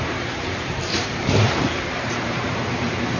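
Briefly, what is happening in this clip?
Steady low room hum.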